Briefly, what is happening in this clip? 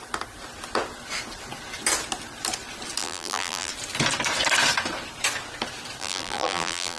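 Irregular small clicks, taps and scrapes of a small screwdriver working the battery screws out of an opened Kindle Fire HD and handling the tiny parts.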